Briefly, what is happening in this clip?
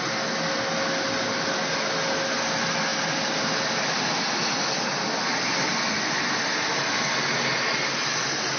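Plasma cutting torch on a Techserv Blue Marlin CNC plasma table.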